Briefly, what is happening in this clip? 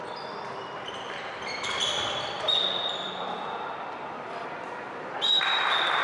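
Indoor tchoukball play in a sports hall: ball impacts, short high squeaks and spectators' voices.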